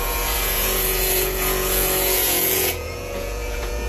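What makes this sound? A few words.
burnishing machine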